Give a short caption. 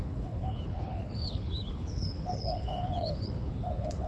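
Spotted dove cooing over and over, low coo notes coming mostly in pairs in a steady rhythm. Other small birds chirp high a few times.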